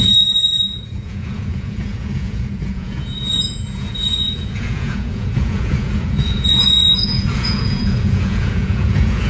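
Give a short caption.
Loaded ethanol tank cars of a freight train rolling slowly past with a steady low rumble.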